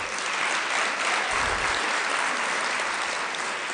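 Audience applauding, a steady spread of clapping that tapers off near the end.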